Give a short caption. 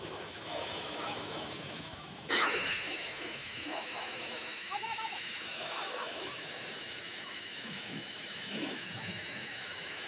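Pressure-washer water spray hissing as it is sprayed against a car's underside and body panels.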